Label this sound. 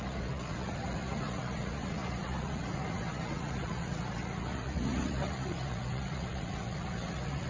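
mechanical hum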